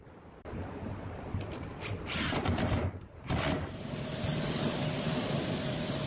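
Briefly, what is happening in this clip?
Electric drill driving screws into pine chair arms in short bursts.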